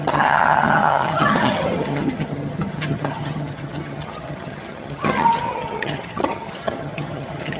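Tennis rally on a clay court: racket strings striking the ball every second or two, with a player's long, falling shriek on a stroke just after the start and again about five seconds in.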